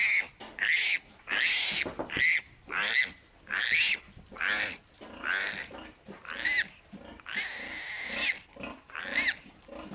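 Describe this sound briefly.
Piglet squealing repeatedly as its hind legs are held and bound, a sign of distress at the handling.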